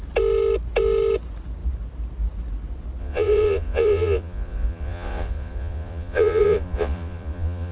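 British telephone ringback tone heard over a phone's speaker: the double 'ring-ring' of an outgoing call not yet answered, three times at about three-second intervals, the second half of the last one cut short.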